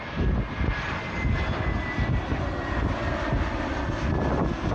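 Twin-engine jet airliner flying low on landing approach, a steady engine rush with a thin high whine, broken by irregular low thumps.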